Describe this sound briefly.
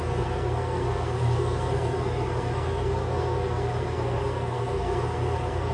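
A steady low mechanical hum with several even tones above it, unchanging throughout.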